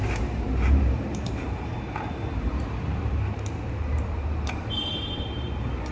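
Computer mouse clicking: a handful of separate single clicks spread through, over a faint low hum.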